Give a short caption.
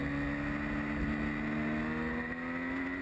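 Sport motorcycle's engine heard from an onboard camera at track speed. The engine note sinks as the rider slows into corners and climbs again on acceleration, broken by quick jumps in pitch at gear changes, over a steady rush of wind on the microphone.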